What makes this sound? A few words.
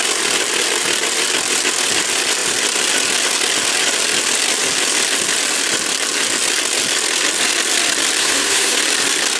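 noise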